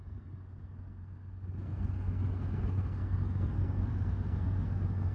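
BMW R 1200 GS motorcycle's flat-twin engine running at cruising speed with wind rush over the rider. The wind noise grows louder and brighter about one and a half seconds in.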